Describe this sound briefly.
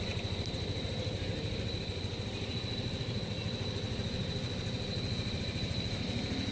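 A steady low mechanical hum, like an engine or machine running without change, with a constant high-pitched tone over it.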